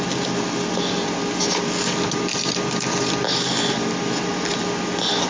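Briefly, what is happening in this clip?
Pokémon trading cards being slid and flipped through in the hands: scattered short papery swishes and light clicks of card against card, over a steady low hum.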